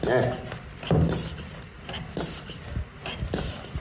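PCP high-pressure hand pump being stroked against a test plug, a knock with a short hiss of air about every second and a quarter while the gauge pressure builds.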